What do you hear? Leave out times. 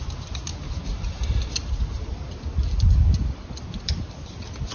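Scattered small metallic clicks and ticks of a screwdriver tightening a jubilee clip (worm-drive hose clamp) on a power steering hose, with a few dull low rumbles.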